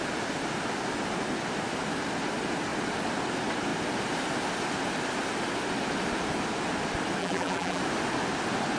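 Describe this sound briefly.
A steady, even rush of ocean surf breaking on a beach.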